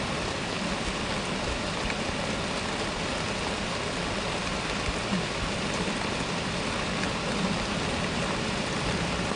Walking Festival of Sound
13 October 2019
Sheltering in trees in heavy rain
13 October, 15:45